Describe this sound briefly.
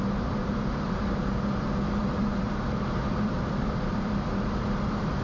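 Inside the cabin, the turbocharged 1.6-litre four-cylinder of a tuned Mini Cooper S R56 runs at high speed amid steady wind and road noise. The car is coming down from its top speed and the engine note drops as the revs fall.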